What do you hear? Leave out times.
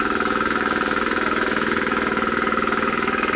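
KisanKraft 9 hp single-cylinder diesel power weeder running steadily under load while its rotary tines till the soil.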